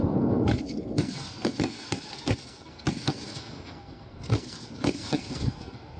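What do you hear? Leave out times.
Daytime fireworks display.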